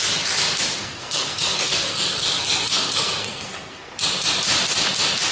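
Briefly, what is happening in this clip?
Airsoft guns firing full-auto: three long bursts of rapid sharp shots.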